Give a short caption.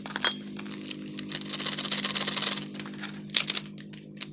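Foil spice packets crinkling as they are cut open and shaken out over a plastic tub, in three longer bursts of rustling with short snips and clicks between.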